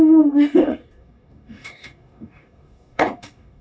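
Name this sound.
dishes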